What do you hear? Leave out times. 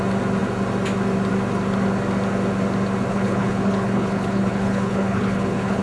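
Steady low hum with a constant pitch.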